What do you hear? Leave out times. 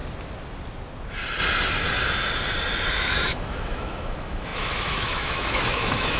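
A man blowing up an inflatable by mouth.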